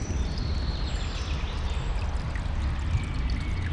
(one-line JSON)
{"title": "river Mura, near Trate - tiny stream, fern seeds ...", "date": "2015-06-20 10:55:00", "description": "several tiny streams of water flows into the river through undergrowth with beautiful fern (summer solstice time), miniature curved sand dunes allover", "latitude": "46.70", "longitude": "15.78", "altitude": "239", "timezone": "Europe/Ljubljana"}